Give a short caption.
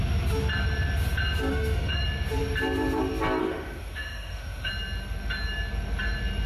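Ferromex diesel-electric locomotives, among them an SD70ACe, passing close by at low speed, their engines giving a heavy, steady rumble.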